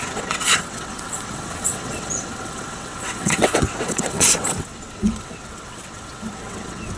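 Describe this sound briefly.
Tits pecking and tapping at a hanging fat-and-seed cake close to the microphone: irregular sharp clicks and taps, two of them much louder, with short high call notes scattered throughout.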